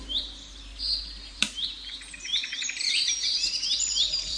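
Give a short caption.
Small songbirds chirping and twittering in quick, high phrases, over and over.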